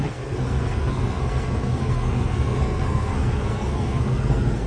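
Engine and tyre rumble heard inside the cab of a 2023 Chevy Colorado Z71 driving a dirt trail, its 2.7-litre turbocharged four-cylinder running steadily.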